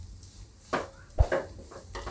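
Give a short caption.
Spatula scraping and knocking against a nonstick frying pan while stirring a dry, crumbly gram-flour and onion mixture, in short irregular strokes.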